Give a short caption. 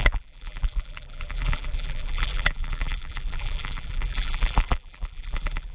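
Downhill mountain bike ridden fast over a dirt and gravel trail: wind buffets the action-camera microphone, and the tyres crunch while the bike rattles and clacks over bumps.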